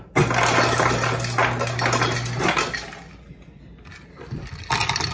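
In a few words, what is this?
ice dispenser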